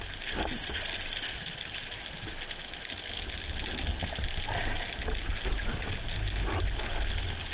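Underwater sound picked up through a GoPro camera's waterproof housing during a dive: a low rumble of water moving past, over a steady crackle of fine clicks. A few short whooshes of water come about a second apart early on and again around four and a half and six and a half seconds in, and the rumble grows heavier in the second half.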